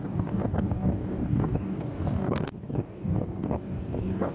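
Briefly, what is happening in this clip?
Wind buffeting the microphone of a phone carried on a moving bicycle, a loud, uneven rumble with frequent short knocks.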